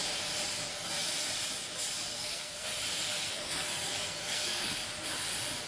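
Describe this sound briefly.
1945 Stephenson 0-6-0 steam locomotive hissing steam as it moves slowly while shunting.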